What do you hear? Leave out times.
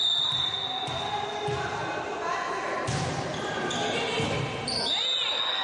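Volleyball being played in an echoing gym: the ball is hit several times with sharp smacks, and players call out.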